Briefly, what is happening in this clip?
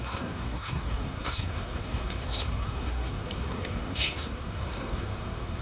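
Sewing scissors snipping through folded fabric.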